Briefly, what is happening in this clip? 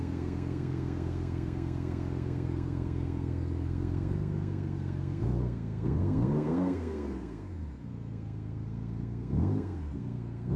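BMW 335i turbocharged 3.0-litre inline-six running through a TopSpeed Pro-1 aftermarket catback exhaust with 4-inch tips. It idles steadily and is blipped several times, each rev rising and falling quickly, with a stretch held at slightly raised revs.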